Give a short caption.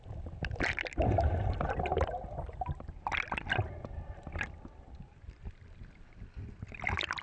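Water splashing and gurgling against an action camera held at and just under the sea surface, with frequent sharp clicks and several longer bubbling bursts.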